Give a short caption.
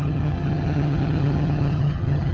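A vehicle engine running on the move, with road noise.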